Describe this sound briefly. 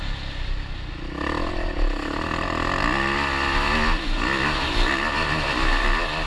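Motocross dirt bike engine heard close up from a camera mounted on the bike, revving hard and falling back again and again as the rider accelerates, shifts and rolls off the throttle.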